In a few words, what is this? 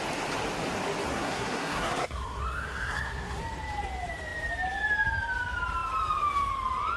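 siren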